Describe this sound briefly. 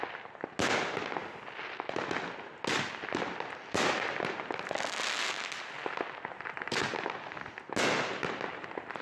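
Consumer aerial fireworks firing shot after shot in quick succession.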